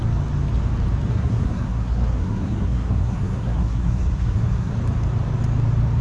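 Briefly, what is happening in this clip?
Steady low rumble of background traffic, with faint sharp clicks of a fox squirrel gnawing a peanut scattered through it.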